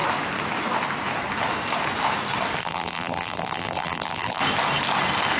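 Hooves of several trotting horses pulling two-wheeled carts clip-clopping on the tarmac road, a quick irregular patter of hoofbeats that gets slightly louder as the horses come closer.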